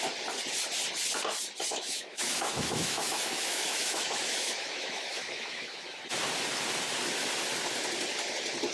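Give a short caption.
Paintbrush and microfibre cloth working a thin white paint wash into bare pine: a steady scratchy swishing that shifts abruptly in level a few times.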